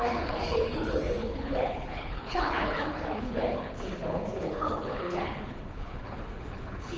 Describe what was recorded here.
Walking through the lobby out of the station platform station exit, The crowd gathered at the station exit and voice chat, Binaural recording, Zoom H6+ Soundman OKM II